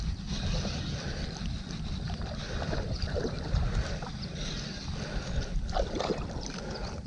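Baitcasting reel being cranked to bring in a hooked small fish, with a steady low rumble of wind and handling noise on the camera underneath.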